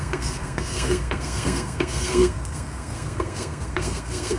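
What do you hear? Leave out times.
Chalk writing on a chalkboard: short scratching strokes and light taps of the chalk as numbers and symbols are written.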